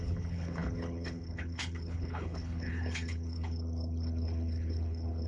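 Insects chirping in a fast, even pulse of about five beats a second over a low steady hum, with two faint clicks about one and a half and three seconds in.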